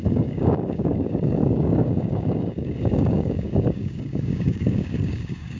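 Wind buffeting the microphone in irregular gusts, a loud low rumble that swells and drops.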